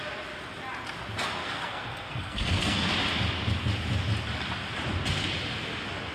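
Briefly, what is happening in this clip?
Ice hockey play heard from the rink stands.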